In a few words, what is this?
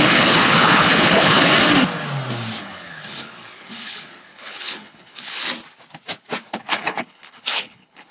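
power saw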